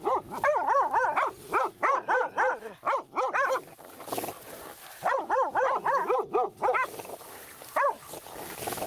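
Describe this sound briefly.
Laika hunting dogs barking at a badger in quick runs of sharp, high barks with short pauses between them, the excited bay of dogs holding quarry.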